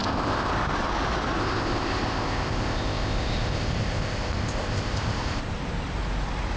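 Road traffic passing nearby: a steady rush of car noise that slowly fades, with a few short faint high ticks.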